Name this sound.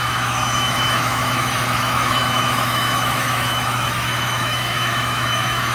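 heat gun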